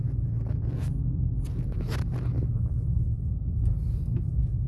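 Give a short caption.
Low steady rumble of an idling car engine, with scattered close rustles and clicks of handling near the microphone.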